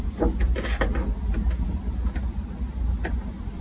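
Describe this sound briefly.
Pages of a large hardback book being turned by hand one after another: faint, irregular papery flicks and ticks over a low background rumble.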